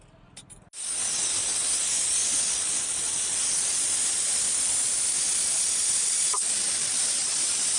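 Aluminium pressure cooker venting steam through its whistle weight: a loud, steady hiss that starts suddenly about half a second in. It is the sign that the cooker has come up to full pressure while cooking dal and vegetables.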